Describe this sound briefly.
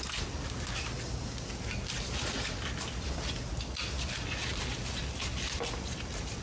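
Utility knife blade cutting and scraping at a tubeless tyre's rubber tread, trimming a puncture-repair plug flush: a run of irregular light scrapes and clicks.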